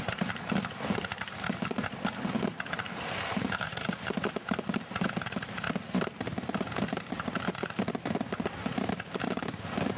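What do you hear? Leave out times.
Aerial fireworks going off in rapid succession: a continuous barrage of sharp bangs and crackling with no pause.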